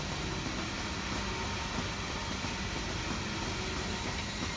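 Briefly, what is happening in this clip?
Steady mechanical rumble of a workshop, with a few sharp metal clicks of hand tools and screws against the steel die plates of a punching machine being assembled.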